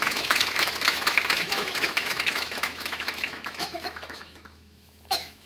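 Applause from a small crowd, children among those clapping, dying away about four and a half seconds in. A single sharp knock follows about a second later.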